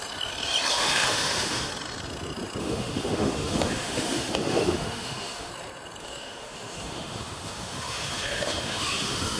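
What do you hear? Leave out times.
Redcat Blackout XTE electric RC monster truck driving on grass, its motor and gears whining up and down in several surges as it speeds up and slows.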